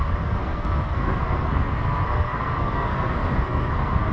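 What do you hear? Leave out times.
Wind rushing over the camera microphone and tyre rumble from an electric scooter riding fast on asphalt, with a steady electric-motor whine underneath that drifts slowly in pitch as the speed changes.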